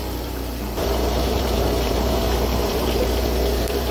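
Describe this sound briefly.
Aquarium filters and aeration running in a fish room: a steady trickle and bubble of water over a low hum.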